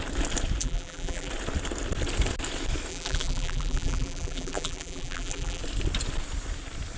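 Wind rumbling on the microphone and a mountain bike rattling down a rough dirt trail, with scattered sharp knocks and clicks as it bounces over the ground.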